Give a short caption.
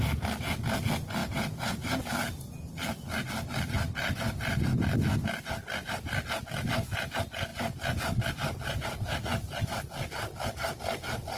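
Hand saw cutting through a dead tree branch in steady, rhythmic back-and-forth strokes.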